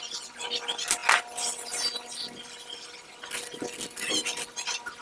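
Electric winch power cables being handled: light rustling of the coiled cable and small clicks of its metal terminals against the control box, with two sharp clicks about a second in, the second the loudest.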